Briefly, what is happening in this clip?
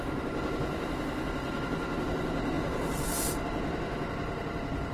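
Electric train running at speed, heard from inside the rear cab: steady wheel-and-rail rumble with a fixed machinery whine.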